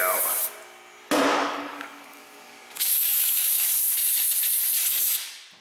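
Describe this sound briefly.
Steel scraping on the steel driveshaft yoke as burrs are cleaned out of the U-joint bores with a hand tool, in short bouts with small knocks.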